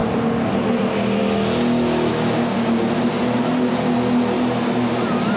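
Light limited super stock pulling tractor's engine running at full power under load as it pulls the sled down the track, a loud steady drone with its tyres spinning.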